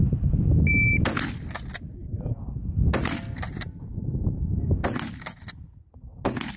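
A shot timer beeps briefly, then a Winchester 1897 pump-action shotgun fires four shots about two seconds apart, the time between them spent working the slide. Each shot is followed closely by a shorter, fainter sharp sound.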